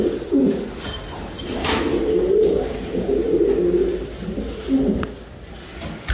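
Domestic pigeons cooing, several low coos overlapping one another. A sharp click comes about one and a half seconds in, and a dull thump near the end.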